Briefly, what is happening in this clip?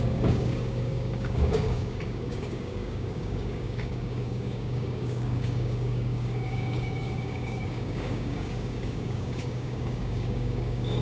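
Kawasaki Nippon Sharyo C751B metro train standing at a platform with its doors open, its onboard equipment giving a steady low hum over a rumble.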